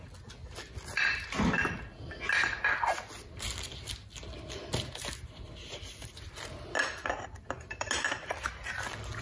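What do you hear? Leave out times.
Steel-backed race brake pads and their retaining pins being fitted into a Wilwood brake caliper by hand: scattered light metal clinks and taps, with short rubbing scrapes between them.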